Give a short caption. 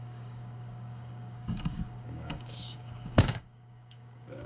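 Hard plastic Pelican 1400 case being handled: rustling and knocks against the case and its foam.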